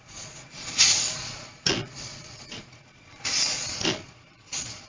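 Stiff pieces of dried salted cod handled in a glass bowl: a few brief scrapes and light clicks against the glass.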